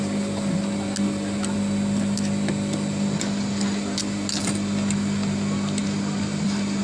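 Screwdriver clicking and scraping against the steel screws of a high-speed sewing machine's rotary hook as they are tightened, a dozen or so sharp ticks, over a steady low electric hum.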